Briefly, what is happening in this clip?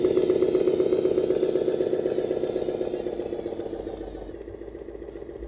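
Truck engine sound for a miniature RC Hino 500 truck driving off.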